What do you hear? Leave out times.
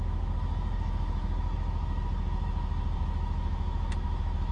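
Cummins ISM inline-six diesel of a Freightliner FLD 112 semi, heard from inside the cab while driving.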